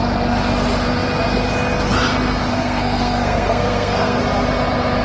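Lorry-mounted Hiab crane truck's diesel engine running steadily to drive the crane's hydraulics, an even drone with a steady hum.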